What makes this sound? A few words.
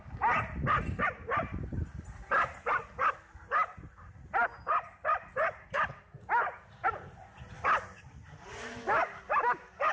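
dog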